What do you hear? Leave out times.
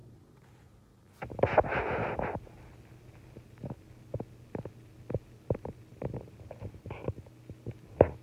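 Body noises from a sleeping Chihuahua.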